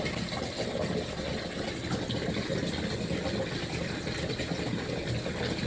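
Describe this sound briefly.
Bathwater splashing and sloshing as a hand rubs and scrubs a dog's soaked legs in a tub of soapy water, with a steady wash of water noise throughout.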